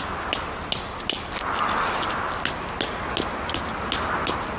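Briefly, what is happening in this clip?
A wooden baton knocking on the spine of a knife to split kindling.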